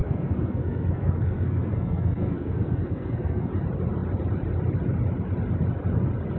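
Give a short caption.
Steady low drone of a car travelling at motorway speed, heard from inside the cabin: tyre and road noise mixed with the engine.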